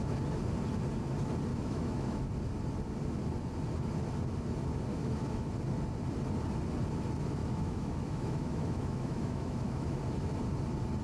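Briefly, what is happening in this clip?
Steady cabin rumble of an Airbus A350-900 taxiing after landing, its Rolls-Royce Trent XWB engines at low power and the gear rolling on the taxiway.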